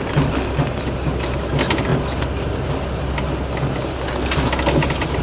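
Heavy truck engine running with a steady low drone, with scattered short knocks and rattles.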